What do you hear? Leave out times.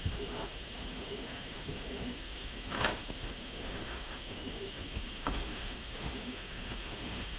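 Pressure cooker venting steam in a steady hiss, with scattered short clicks and rustles from a plastic citrus peeler working through orange peel and being handled.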